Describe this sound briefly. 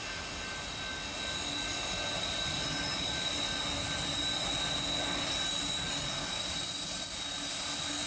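Eastbound freight train approaching behind a GE ET44AC diesel locomotive, its engine and wheel noise getting louder.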